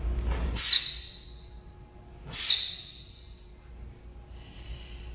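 Two sharp, forceful exhalations about 1.7 seconds apart, timed to a taekwondo practitioner's strikes, then a softer breath about four and a half seconds in, over a low steady hum.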